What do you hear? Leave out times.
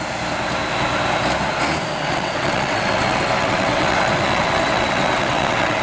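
John Deere 4430 Super Farm pulling tractor's turbocharged diesel engine at full power hauling the sled, with a high turbo whine that climbs early on and an engine pitch that wavers up and down under the load.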